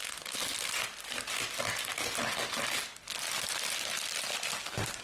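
Thin plastic packaging crinkling and rustling as hands pull and tear it open, in dense crackly strokes that let up briefly about two and a half seconds in.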